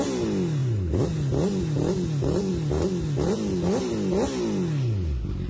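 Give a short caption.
Honda CBR1000RR SC59's inline-four engine through a Hindle exhaust idling steadily.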